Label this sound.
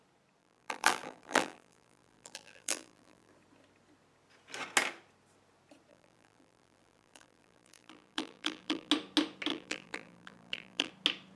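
motor reassembly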